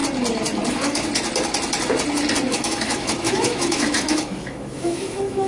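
Old hand-cranked sewing machine stitching, its needle mechanism clattering in a rapid, even rhythm that stops about four and a half seconds in.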